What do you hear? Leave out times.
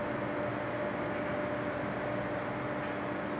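Steady machinery noise of a steel pipe induction surface-quenching line.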